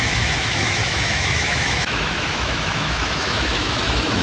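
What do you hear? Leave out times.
Creek water running steadily over a concrete culvert, an even rushing noise that shifts in tone a few times.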